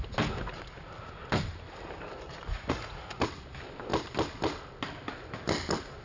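Paintball markers firing: scattered sharp pops, a dozen or so, coming faster from about three and a half seconds in.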